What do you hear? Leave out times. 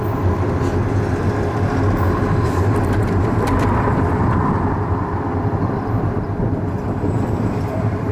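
Armoured military vehicle driving, heard from its open gun turret: steady engine and road noise with a constant whine.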